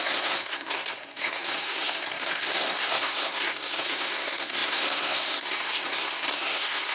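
Baking paper crinkling and rustling without a break as hands fold and twist it around a walnut-crusted slice of goat cheese, wrapping it into a candy-shaped parcel.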